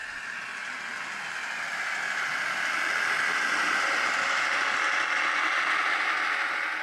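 A passing train: a rushing noise that swells to its loudest about four and a half seconds in, then fades and cuts off abruptly at the end.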